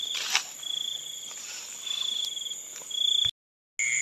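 Night insects chirring: a steady high-pitched ring with short pulsed trills repeating about once a second, and a single click about half a second in. The sound cuts out for a moment near the end and resumes with a different steady tone.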